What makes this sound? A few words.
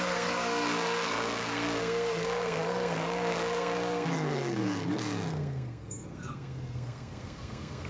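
truck engine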